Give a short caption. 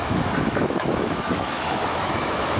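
Escort motorcycles and official cars passing close by on a street, with wind noise on the microphone.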